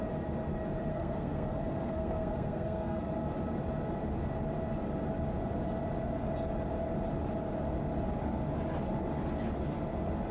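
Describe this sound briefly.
Cabin noise inside a Comeng electric suburban train running along the line: a steady rumble of wheels on rail, with a motor whine that climbs slowly in pitch as the train gathers speed. A few faint clicks come through.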